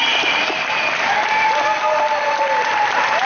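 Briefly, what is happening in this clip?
Crowd clapping and whooping, with many overlapping high cheers that rise, hold and fall.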